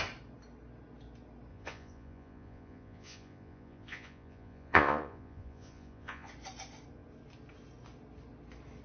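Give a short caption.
Small hard objects handled on a counter: a run of separate clicks, clinks and knocks from cups, a bowl and small espresso tools.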